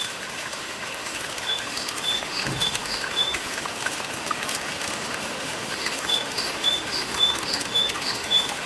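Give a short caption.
Running water splashing steadily.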